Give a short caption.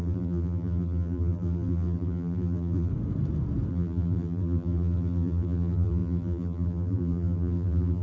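Boeing 737 cabin noise heard from a window seat over the wing: a steady, loud, low rumble of the turbofan engines and airflow during the climb after take-off.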